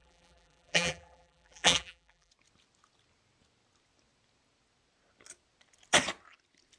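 A dog retching: short, forceful hacking heaves, two loud ones close together about half a second in, a weaker one and then a third loud one past four and a half and five and a half seconds in. It is the heaving before throwing up, which the owners put down to spicy beef jerky.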